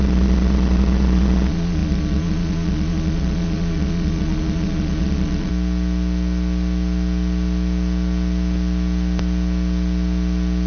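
Steady low electrical hum with faint hiss and no other sound; the hum grows slightly cleaner about one and a half seconds in, and there is one faint click near the end.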